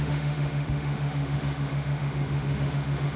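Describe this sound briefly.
Small fishing boat's engine running steadily under way, a constant low drone, with wind and rushing water noise.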